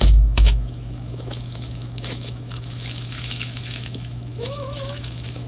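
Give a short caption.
Thick slime coated in crunchy toppings being pulled from its tub and torn apart by hand, giving faint crackling and tearing.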